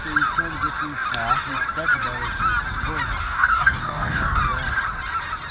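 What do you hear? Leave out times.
A large flock of snow geese calling, a dense steady chorus of short high yelping honks overlapping one another. Bouts of low rumble come and go underneath.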